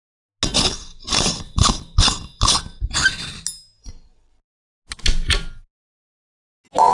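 Foley for a glass light bulb being screwed into a socket: a run of short squeaky, clinking turns, about two a second. This is followed by a pair of clicks about four and a half seconds in as the bulb is switched on, and one short blip near the end.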